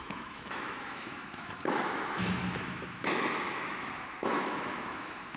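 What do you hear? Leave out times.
Tennis groundstrokes in an indoor hall.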